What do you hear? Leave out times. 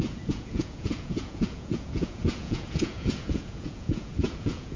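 Decapitated Merriam's turkey flopping.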